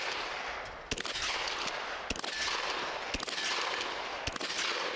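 Pump-action shotgun firing four shots about a second apart at steel knock-down targets, each shot followed by a long echoing tail.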